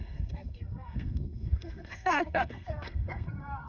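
Raised, high-pitched voices calling out in short bursts, loudest about two seconds in, over a constant low rumble of wind on the microphone.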